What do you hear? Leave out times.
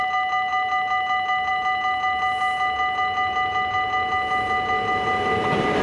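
Dutch AHOB level-crossing bells ringing rapidly and steadily.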